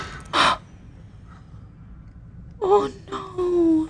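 A short sharp gasp about half a second in, then near the end a drawn-out wailing cry that falls in pitch, from the film's soundtrack as a character reacts to gunfire.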